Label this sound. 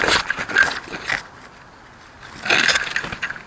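leaves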